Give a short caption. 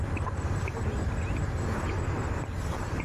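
Outdoor ambience: a steady low rumble and hiss.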